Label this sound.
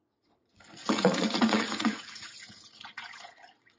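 water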